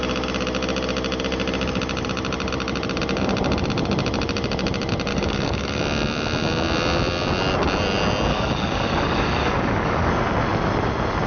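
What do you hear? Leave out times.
Engine of a moving vehicle, heard from on board, running steadily.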